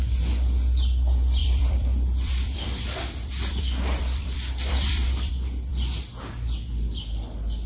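Small birds chirping over and over above a steady low hum, with rustling in the straw around the middle as the newborn calf shifts its hooves.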